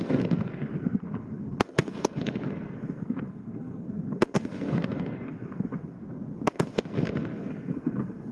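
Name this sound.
firework cake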